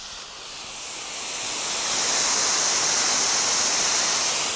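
Homemade smoke bomb burning on the ground, a steady hiss as it pours out dense smoke, growing louder from about a second in and easing off near the end.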